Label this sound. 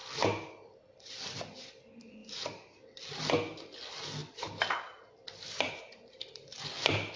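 knife chopping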